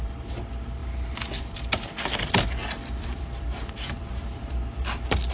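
Steady hum of a powered Monoprice Select Mini 3D printer, its print-head cooling fan running, with scattered light clicks and scrapes from hands working at the print head and bed.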